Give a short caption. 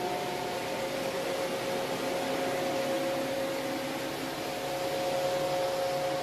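Refrigeration unit of a 2007 Hyundai Porter II refrigerated truck running with the engine idling.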